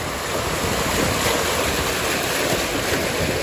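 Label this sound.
ocean surf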